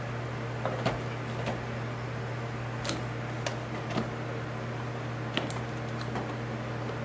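Scattered plastic clicks and knocks as a portable jump starter is set on a car battery and its clamps and cables are handled, over a steady low hum.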